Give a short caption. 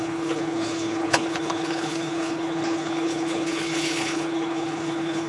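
A steady machine-like hum.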